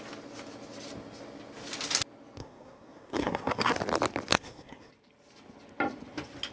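Paper rustling and crinkling as it is handled, in several short bursts.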